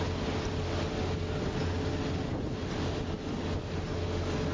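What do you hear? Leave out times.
Boat engine running steadily under way, a constant low hum, with wind buffeting the microphone.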